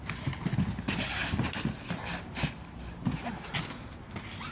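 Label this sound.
footsteps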